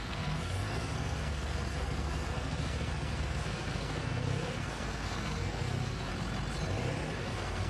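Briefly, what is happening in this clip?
Lifted Ford F-250 Super Duty on tractor tires wading through deep water: the engine works under load, its low rumble rising and falling with the throttle, over constant splashing and churning of water thrown by the tires.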